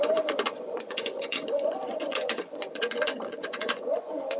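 Rapid, irregular light metallic clicks and taps as screws are worked out of a motherboard inside a steel PC case. A faint wavering tone runs underneath.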